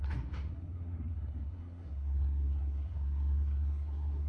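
A steady low rumble that swells about two seconds in and stays loud. Near the start come two quick scrapes of hands sliding over a cardboard box.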